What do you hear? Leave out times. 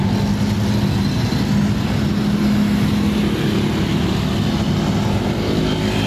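Road traffic: motor vehicle engines running close by in a steady hum.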